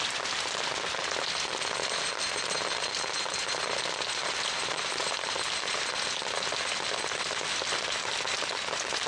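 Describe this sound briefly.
Heavy rain falling steadily, a dense patter of countless drops.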